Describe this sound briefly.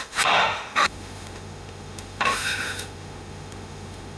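Kitchen knife chopping on a wooden cutting board: a few scattered knocks and taps.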